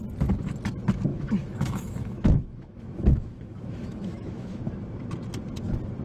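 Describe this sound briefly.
Car interior noise with the engine running, a steady low rumble, overlaid by frequent sharp clicks, knocks and rattles from handling things in the cabin.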